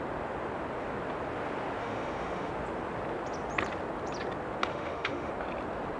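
Steady wind noise, with a few short, high, falling bird chirps about halfway through.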